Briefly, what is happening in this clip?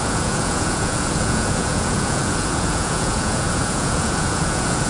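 Steady, unbroken noise of an automatic train-wash machine at work: water spraying and large rotating brushes scrubbing a high-speed train.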